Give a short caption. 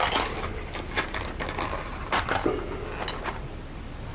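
Plastic blister packs of fishing lures being handled on a tabletop: scattered clicks and crinkly rustles.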